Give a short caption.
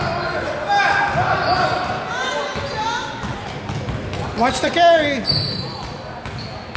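Basketball bouncing on a hardwood gym floor during play, with spectators shouting indistinctly in a large gym.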